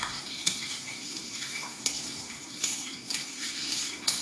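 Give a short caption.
A pot of taro boiling on a gas stove beside a pan of hot ghee, making a steady bubbling hiss.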